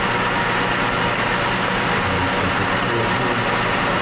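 Diced chicken, bacon and vegetables sizzling in fat in a pot, a steady hiss with a faint tick about one and a half seconds in.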